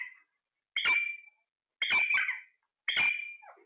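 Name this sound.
parakeet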